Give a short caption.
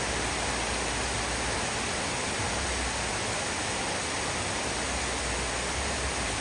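Heavy rain pouring steadily onto trees and rooftops, a dense even hiss.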